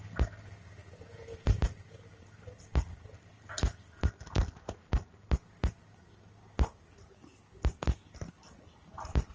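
Kitten crunching dry kibble: sharp, irregular crunches, sometimes in quick pairs, with short pauses between them.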